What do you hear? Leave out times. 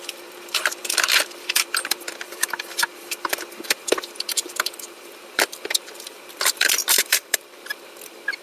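Small objects and plastic storage bins being handled and put away.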